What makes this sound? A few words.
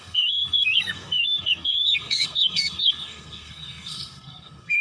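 songbird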